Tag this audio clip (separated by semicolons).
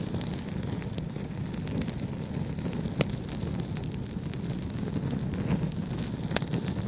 crackling; campfire; wood; crackle; ambience; loop; fire